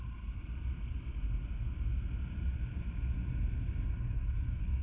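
Motorcycle riding along a road, heard from an action camera on the bike: a steady low wind rumble on the microphone over the engine and road noise.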